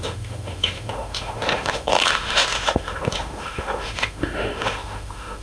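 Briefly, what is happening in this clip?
Close eating sounds of people eating luchi and chicken curry by hand: chewing and biting with many short clicks.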